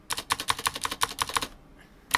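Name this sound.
mechanical keyboard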